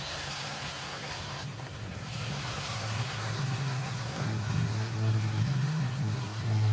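Batter-coated potato wedges deep-frying in hot oil in a kadhai: a steady sizzle with fine bubbling, which dips briefly about one and a half seconds in.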